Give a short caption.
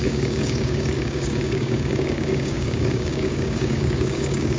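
Two small battery-powered motors spinning under water, giving a steady hum along with the churning of two swirling whirlpools.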